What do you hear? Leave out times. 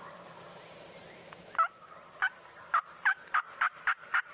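Wild turkey yelping.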